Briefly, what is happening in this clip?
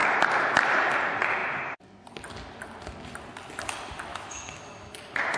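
Table tennis rally: the celluloid ball making sharp repeated clicks off the rackets and the table.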